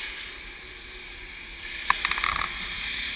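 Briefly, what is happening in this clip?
Steady rushing noise of flood-drying air movers running.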